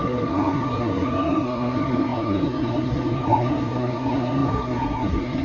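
CNC vertical milling machine cutting a block with an end mill under flood coolant: a steady machining hum with a higher tone that comes and goes, over the hiss of coolant spray.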